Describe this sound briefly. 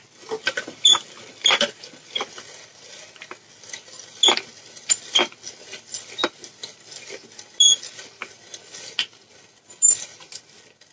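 Antique auger bit in a hand brace boring into hardwood: short, sharp high-pitched clicks and squeaks at irregular intervals as the bit's cutters bite and the wood fibres tear.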